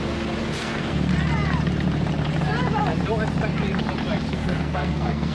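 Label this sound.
boat engine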